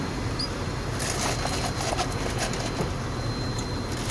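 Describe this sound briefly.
Steady low engine and road drone heard from inside a truck's cab while driving.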